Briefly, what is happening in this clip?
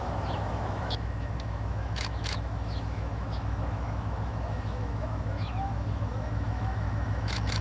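Diesel freight locomotive running at a distance with a low steady rumble, while small birds chirp throughout.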